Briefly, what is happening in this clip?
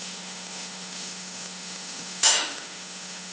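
Metal ladle scraping and clicking against an aluminium kadai as pearl millet flour is stirred and fried, with a soft steady sizzle.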